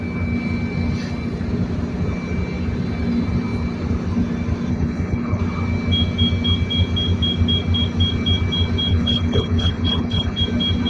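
Metrolink MP36PH-3C diesel locomotive standing and idling: a steady low rumble with a throbbing beat. From about six and a half seconds in, a rapid high beeping, about four beeps a second, goes on for about seven seconds and stops.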